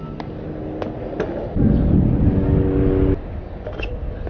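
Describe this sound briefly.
Pro scooter wheels rolling on the court surface, with sharp clicks and knocks from the deck and pegs as the rider hops on and off.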